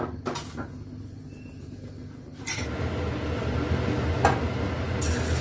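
A few light clicks of utensils against the pan, then about three seconds in a steady hiss with a low rumble comes in: the gas burner under an iron kadai and refined oil heating up for frying.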